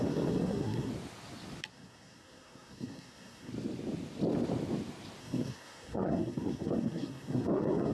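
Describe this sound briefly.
Wind buffeting the camera microphone in irregular gusts.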